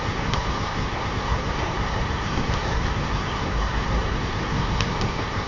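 Steady background hiss with a low electrical hum, the noise floor of a desk recording set-up, with a few faint clicks of computer keys being typed.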